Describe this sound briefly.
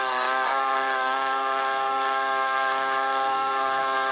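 A steady buzzing drone.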